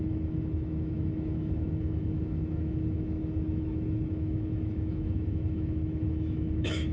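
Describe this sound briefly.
Boeing 737's CFM56 turbofan engines at climb power after take-off, heard inside the cabin.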